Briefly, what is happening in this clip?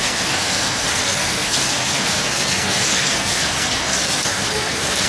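Steady hiss of falling rain with a faint patter of drops.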